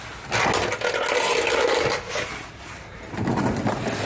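Close scraping and rustling with small clicks, in two bursts, from someone shifting about under a truck on a concrete garage floor while moving the camera.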